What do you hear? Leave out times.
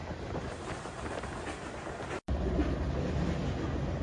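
Moving freight train heard from on board one of its cars: a steady rumble of steel wheels on the rails, with scattered knocks and clanks.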